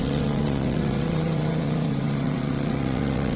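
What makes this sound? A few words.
portable generator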